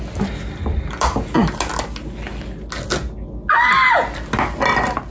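Small plastic toy packaging crackling and clicking as it is handled and opened. About three and a half seconds in, a girl gives a short, high excited 'ooh', the loudest sound, followed by a softer vocal sound.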